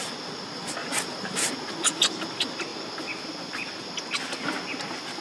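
Steady high-pitched drone of crickets or cicadas in the forest, with scattered short clicks and crackles, the loudest about two seconds in.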